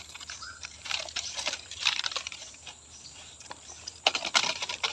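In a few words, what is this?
leaves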